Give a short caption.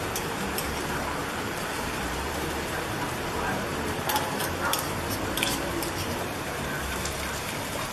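Mackerel balls frying in hot oil in an aluminium wok: a steady sizzle, with scattered sharp clicks as spoonfuls of mixture are shaped and dropped in.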